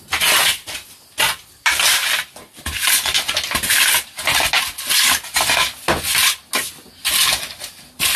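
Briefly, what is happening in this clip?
Metal shovel scraping and scooping damp soil across an earthen floor in repeated strokes, after a few sharp knocks.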